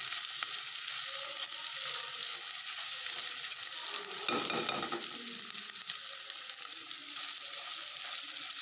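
Boiled chicken and chopped green chillies sizzling in hot oil in a metal pot, stirred with a spatula. There is a steady crackling hiss, with a louder stirring stroke about halfway through.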